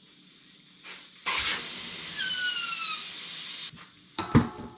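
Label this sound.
tyre air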